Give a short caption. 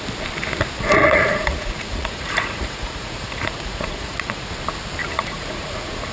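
Underwater camera recording: faint scattered clicks and ticks.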